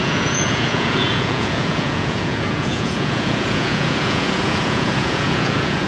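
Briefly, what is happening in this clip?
Busy city street traffic: a steady, dense wash of vehicle engines and road noise.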